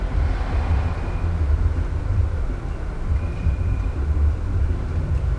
Mladinska, Maribor, Slovenia - late night october cricket, radio